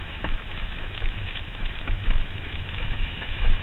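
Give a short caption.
Wind buffeting the microphone in gusts over the rush and splash of water against a windsurf board moving through choppy water.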